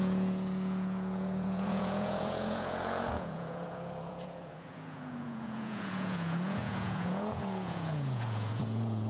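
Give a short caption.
Audi TT RS rally car's turbocharged five-cylinder engine at full throttle in several separate passes.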